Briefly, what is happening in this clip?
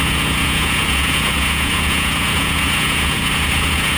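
V-twin cruiser motorcycle engine running at a steady cruising speed, heard under heavy wind rush.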